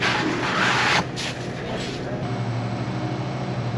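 Dark roasted grain poured and scattered onto a wet mash, a loud rushing hiss lasting about a second. After it, the steady hum of the brewhouse pumps and equipment.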